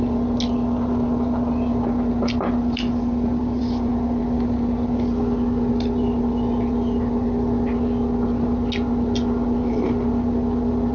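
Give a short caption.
Close-up eating sounds: scattered small clicks and taps of chewing and of pork bits being picked by hand off a wooden board.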